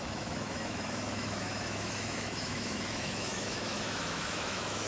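HAL Light Combat Helicopter running steadily, its main rotor turning and its twin Shakti turboshaft engines whining.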